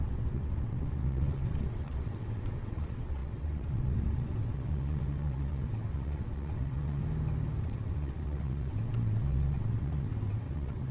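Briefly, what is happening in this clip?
Straight-piped, catless 2015 Ford Taurus Limited exhaust, heard from inside the car while driving.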